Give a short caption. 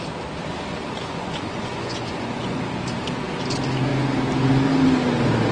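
Scattered faint crunching clicks of a raccoon eating dry cat food, over a steady background hiss.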